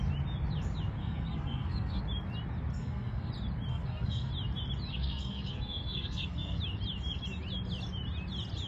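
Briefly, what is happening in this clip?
Towa towa seed finches singing: fast, high, repeated chirping phrases that run on with hardly a break, over a low steady background rumble.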